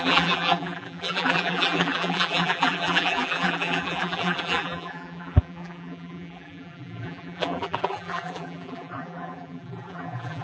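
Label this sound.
ice in cup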